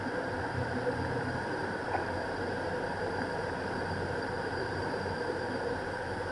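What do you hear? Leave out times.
Steady cockpit drone of a Beechcraft King Air's twin turboprop engines and propellers in cruise-approach power, several fixed tones held over a constant rush of noise.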